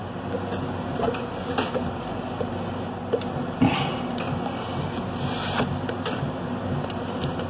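Soft breathy puffs of a person drawing on a pipe, with a few small clicks, the sharpest about four seconds in, over a steady low hum.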